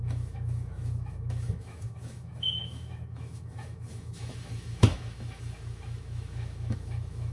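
Bread dough being kneaded by hand on a stone countertop: rhythmic pushing, folding and rubbing. A single sharp knock comes about five seconds in.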